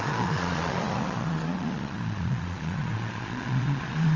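Engines of a convoy of supercars approaching at low revs, their low note wavering in pitch and rising a little about three and a half seconds in, over road noise.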